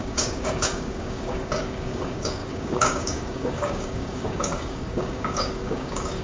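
Close-miked swallowing while drinking in one long draught from a glass mug: soft wet gulping clicks at irregular intervals, roughly twice a second.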